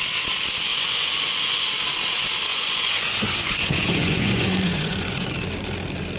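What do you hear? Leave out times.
Small angle grinder with an abrasive sanding disc running steadily at high pitch while sanding a wooden shovel blade.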